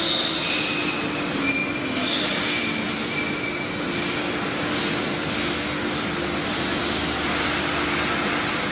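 Chencan ATC CNC router spindle routing a door-panel pattern into a board, a steady tone from the spindle over the cutting noise. There is a short knock near the end.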